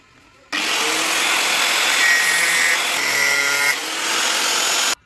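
Angle grinder with a thin cut-off disc cutting through a rusty steel sickle blade, a loud grinding hiss that starts about half a second in and stops abruptly near the end.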